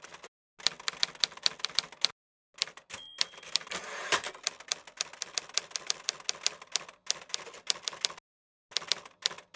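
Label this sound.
typewriter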